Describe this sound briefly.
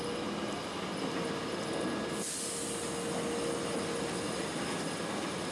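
Inside a 2002 Blue Bird CS transit bus on the move: its Cummins ISC inline-six diesel and Allison B400R automatic transmission drone steadily over road noise, with a hum that swells and fades.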